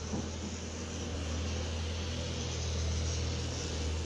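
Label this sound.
engine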